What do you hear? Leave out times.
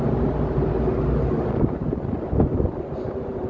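Motor vehicle noise: engines running with a steady low rumble and hum.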